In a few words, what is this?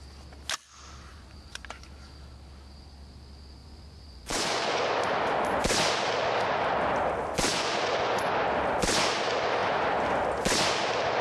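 rifle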